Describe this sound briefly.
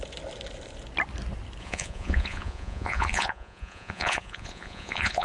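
Muffled underwater bubbling and rushing water against a camera housing.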